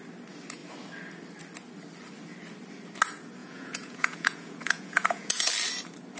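Scattered small metallic clicks and taps of a hex key on the screws and body of a replica Keihin Sudco carburetor being taken apart by hand, with a brief rustle a little before the end.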